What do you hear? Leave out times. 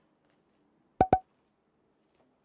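A kitchen knife cutting a cake and knocking on a plate.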